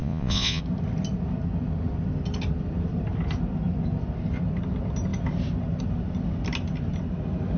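Steel hand tools clanking against a steel bench vise and bar: a sharp metallic clatter about half a second in, then a few lighter clinks, over a steady low hum.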